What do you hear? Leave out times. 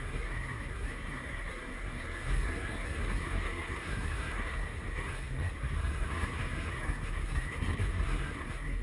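Riding noise from a Suzuki Burgman 400 maxi-scooter at town speed: a steady low wind rumble on the microphone over the single-cylinder engine and tyre noise.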